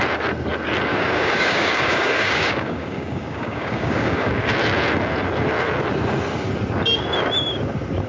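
Wind buffeting the microphone over the steady running of a scooter and its tyre noise on the road. A short high-pitched chirp sounds about seven seconds in.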